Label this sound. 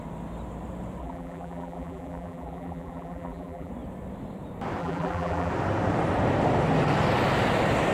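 train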